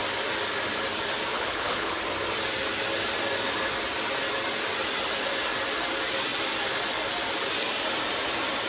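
CHI Air hair dryer with a pik comb attachment running steadily on the hair, blowing without a break.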